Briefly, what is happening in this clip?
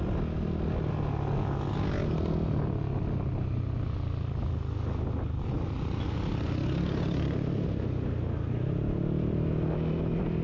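Yamaha Aerox 155 scooter's single-cylinder engine running under way, its note rising and falling several times with the throttle.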